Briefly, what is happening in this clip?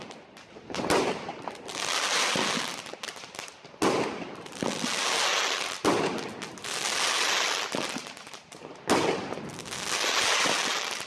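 Aerial fireworks going off in quick succession.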